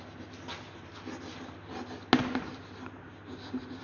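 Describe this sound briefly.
Chalk scratching across a blackboard as a word is written, with three sharp taps of the chalk striking the board.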